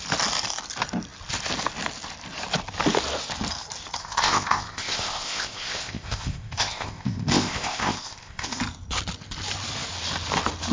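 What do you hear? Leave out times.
Padded paper bubble mailer being torn open and rummaged through, the paper crinkling and tearing in short irregular strokes, with stiff plastic blister packs of fishing lures rustling and clicking as they are pulled out.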